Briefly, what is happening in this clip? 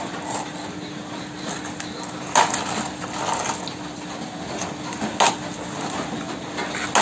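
Plastic toy dump truck clacking against a hard floor as it is rocked and tipped by hand.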